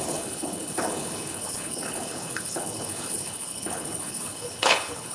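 Crickets chirping steadily at night, with a few soft knocks and a short rushing noise about four and a half seconds in.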